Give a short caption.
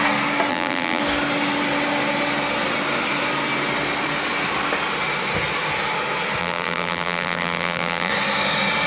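Xiaomi Mi Robot Vacuum cleaning.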